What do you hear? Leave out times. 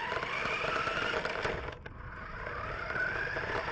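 Radio-controlled car's motor and drivetrain whining, rising in pitch as it accelerates.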